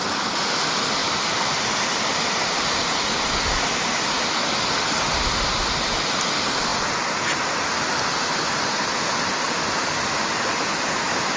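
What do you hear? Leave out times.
Steady rush of flowing river water.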